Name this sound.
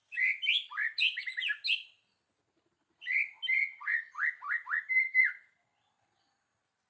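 songbird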